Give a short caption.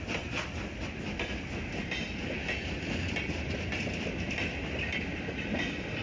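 LMS Stanier 8F 2-8-0 steam locomotive 48624 approaching and passing close by, its exhaust beating in a regular rhythm with steam hissing.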